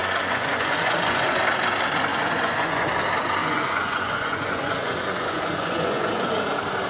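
Steady simulated truck engine sound from a scale RC Scania 141 tractor unit as it drives slowly, hauling a container trailer.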